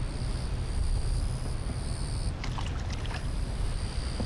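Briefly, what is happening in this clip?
Small pike being let go at a river's edge: light splashing and handling noises.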